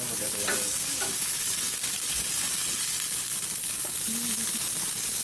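Chicken pieces and minced-meat kebabs sizzling on a hot gas barbecue grill, a steady hiss of fat and juices on the grates.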